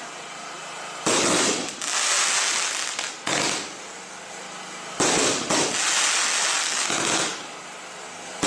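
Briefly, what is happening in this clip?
Ardi Showbox Fascination pre-fused firework cake firing in a rapid run of shots.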